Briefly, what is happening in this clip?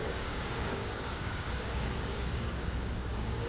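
City street traffic: a steady low engine rumble from motor vehicles with the hiss of road noise over it.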